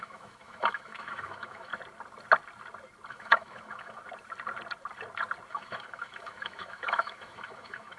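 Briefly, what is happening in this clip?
Kayak paddling: water splashing and slapping at the kayak's bow and paddle blades dipping, in irregular sharp splashes over a constant wash of water.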